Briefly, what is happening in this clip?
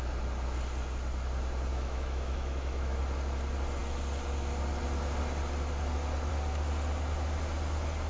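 Cab-interior drone of a Volvo FH12 480 heavy truck's diesel engine and road noise, a loud steady low rumble with faint engine tones drifting as it cruises.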